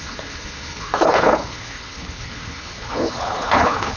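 A large metal pan of lamb sizzling in its juices as it is pulled from the oven, with a few short scraping clatters of the pan; the loudest comes about a second in.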